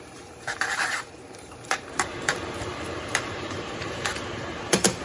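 Metal tongs clicking and scraping against a sauté pan while tossing linguine into shrimp scampi sauce. A short scrape about half a second in, then scattered sharp clicks, with a quick double click near the end.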